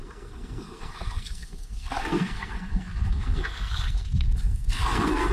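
Water sloshing and lapping around a small boat, with wind rumbling on the microphone. The sound cuts out abruptly near the end.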